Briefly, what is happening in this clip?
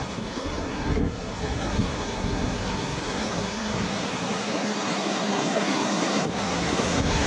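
Class III whitewater rapids rushing, mixed with wind rumbling on the microphone.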